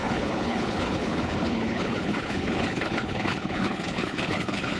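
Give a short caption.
Diesel-hauled passenger train passing, with the clickety-clack of wheels over rail joints over the steady running of a BR Peak-class diesel locomotive.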